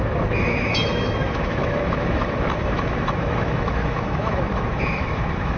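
Street ambience: a steady mix of traffic noise and indistinct crowd chatter, with a bell ringing briefly about half a second in and again about four and a half seconds in.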